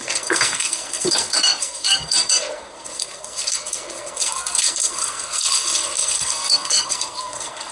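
A metal fork clinking and scraping against dishes as pressed garlic is scooped up: a quick run of sharp, ringing clinks about a second in, then a few single clinks later.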